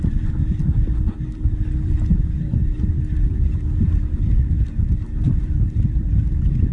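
Wind buffeting the microphone in a gusty low rumble on an outrigger boat at sea, with a steady motor hum running under it.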